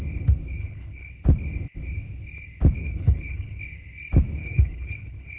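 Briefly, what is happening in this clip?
Crickets chirping in a steady pulsing trill.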